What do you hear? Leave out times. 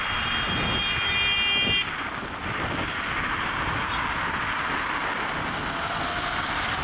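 Wind buffeting the microphone and road rumble while riding a Dualtron Thunder 2 electric scooter at speed.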